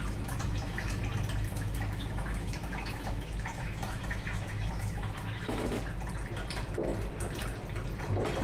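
Pieces of raw pig knuckle dropped into a black pot of water, making a few short splashes and knocks in the second half, over a steady low hum.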